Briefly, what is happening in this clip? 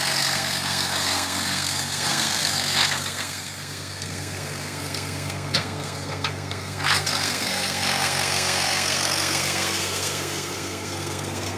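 Tractor-driven Hasatsan DP 700 wood chipper running steadily over the hum of the tractor engine, chipping branches as they are fed in, with a few sharp cracks of wood being cut.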